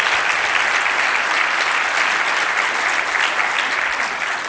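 Conference audience applauding steadily, fading off at the end.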